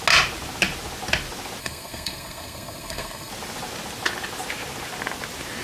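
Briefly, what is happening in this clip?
Scattered light clicks and taps of fingers handling an iPhone 6 Plus as its display assembly is seated into the frame at the top notches.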